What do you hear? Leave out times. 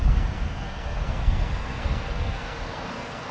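Pilatus PC-9's PT6A turboprop engine running at taxi power: a steady rushing hiss with a thin high whine that rises slowly in pitch.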